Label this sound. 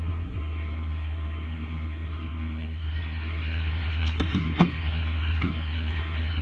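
track loader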